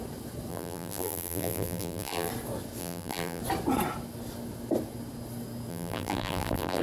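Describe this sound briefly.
Scattered knocks and clanks of a car's metal exhaust pipe being worked loose from underneath.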